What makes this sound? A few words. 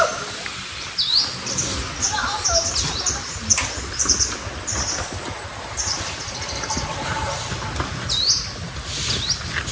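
rooster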